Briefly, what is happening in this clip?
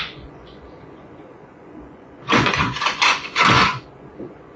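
Kitchen handling noises.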